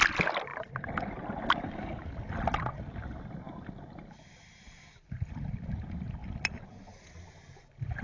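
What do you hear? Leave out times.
Scuba diver breathing through a regulator underwater, heard close up.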